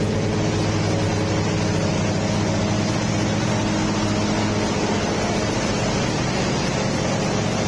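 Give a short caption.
Car engine idling, a steady low drone that holds even throughout.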